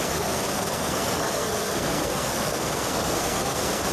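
Trevi Fountain's cascades: water pouring over the rock basin into the pool, a steady rush of falling water.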